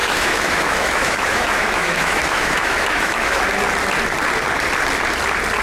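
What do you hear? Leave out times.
Large audience clapping steadily, a dense mass of many hands.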